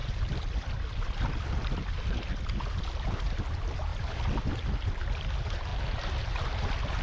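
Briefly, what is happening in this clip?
Water rushing and splashing along the hull of a Wanderer sailing dinghy beating upwind, with wind buffeting the microphone in a heavy, steady rumble.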